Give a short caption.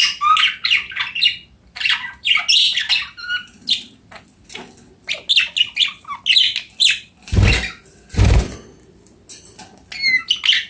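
Pet budgerigars chirping on and off in short, high twittering calls.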